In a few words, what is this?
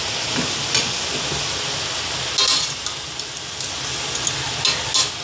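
frying food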